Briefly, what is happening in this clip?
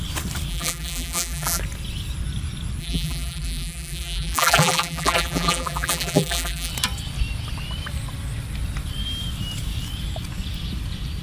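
Catfish handled and dropped into a plastic tub of caught fish.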